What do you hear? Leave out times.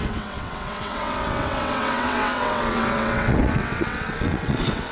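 Model aeroplane's Super Tigre 25cc glow engine running in flight overhead, its note rising and falling several times.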